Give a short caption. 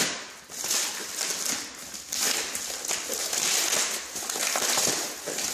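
Yellow padded paper mailer envelope being handled and torn open: dense crinkling and crackling of paper, with sharp tearing strokes.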